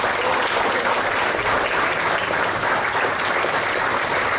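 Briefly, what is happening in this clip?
Audience applauding steadily.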